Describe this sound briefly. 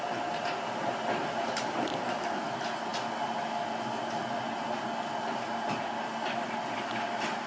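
Interior running noise of a Seibu 8500 series 'Leo Liner' rubber-tyred people-mover car moving along its concrete guideway.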